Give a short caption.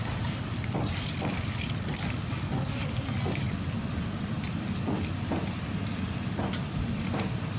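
Rubber-gloved hands kneading and slapping minced pork and water chestnut filling in a stainless steel bowl.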